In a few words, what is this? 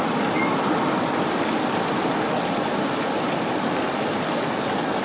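rain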